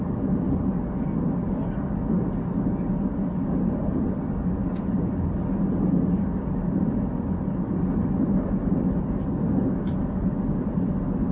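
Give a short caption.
Steady low rumble of a Korail Nuriro electric multiple-unit train running, heard from inside the passenger car, with a few faint light clicks.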